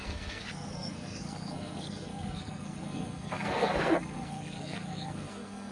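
Water splashing as a person lowers herself into a swimming pool, about three and a half seconds in, over a steady low hum.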